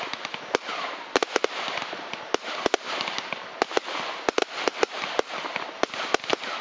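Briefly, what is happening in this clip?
Three Brothers Pyrotechnics Hercules Limited Edition firework barrages firing together: a dense, continuous volley of shots and loud bursting reports.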